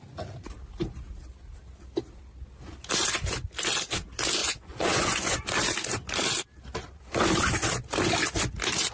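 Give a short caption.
Hands kneading and pressing slime, making sticky clicks and pops.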